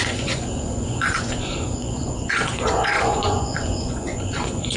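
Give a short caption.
A child biting and chewing crispy fried chicken.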